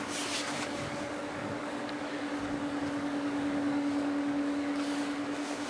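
Steady hum of the MS Fram's shipboard machinery, swelling a little midway, under a wash of noise, with brief gusts of wind hiss on the microphone near the start and near the end.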